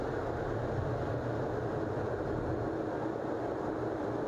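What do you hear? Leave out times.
F-15 Eagle's jet engines and rushing air heard from inside the cockpit.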